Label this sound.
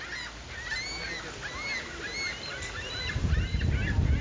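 birds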